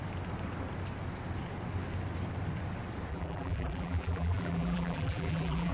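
Heavy rain pouring down and pattering on pavement and parked cars, a steady hiss. About four seconds in, a low steady hum joins it and the sound gets a little louder.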